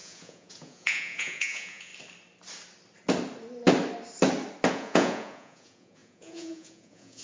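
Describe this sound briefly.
Stainless steel water bottle knocking and thudding against a tabletop as it is pressed and rolled over play-doh to flatten it: a string of sharp, uneven knocks.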